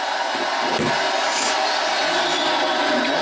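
A college football broadcast playing from a TV: a steady crowd din with a commentator's voice faintly under it, and one sharp knock about a second in.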